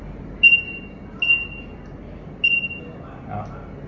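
Zebra DS9908R handheld scanner's beeper giving three short high beeps, each fading quickly, as it reads RFID tags in RFID mode. Each beep signals a good read.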